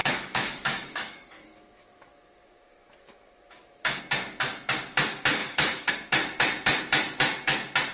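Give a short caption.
Chipping hammer knocking slag off a freshly stick-welded bead on 2 mm steel sheet.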